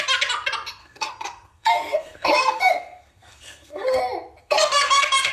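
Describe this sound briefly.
A baby laughing hard in several bursts of quick, breathy giggles, with short pauses between them.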